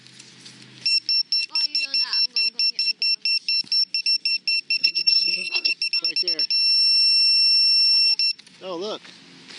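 Handheld metal-detecting pinpointer beeping rapidly in a dug hole, its beeps speeding up and merging into one steady high tone before it cuts off: the probe closing in on a metal target, here a silver coin.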